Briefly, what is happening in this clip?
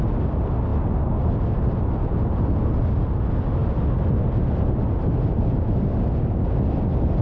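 Steady road noise of a car driving, strongest low down.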